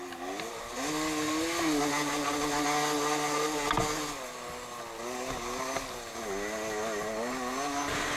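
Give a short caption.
Small motorcycle or moped engine running under way.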